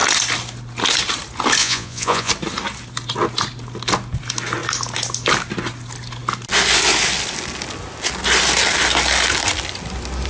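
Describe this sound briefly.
Slime being squeezed and poked by hand, giving sticky clicks and wet pops in quick runs.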